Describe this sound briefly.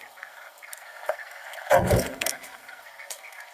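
Hand tool working the shoe adjuster of a rear drum brake on a bare backing plate.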